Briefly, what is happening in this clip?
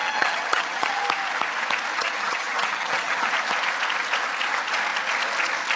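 Large audience applauding steadily.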